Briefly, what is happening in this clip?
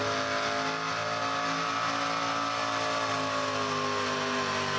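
Mini two-wheel-drive pulling truck's engine at full throttle hauling the sled.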